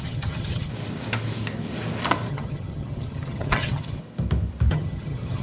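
Scattered faint clicks and taps picked up by a meeting room's microphones. About four seconds in, a low, muffled bumping rumble on a microphone is the loudest sound.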